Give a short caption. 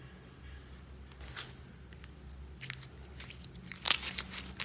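Clear glitter slime being stretched, folded and pressed by hand, giving sticky crackles and pops.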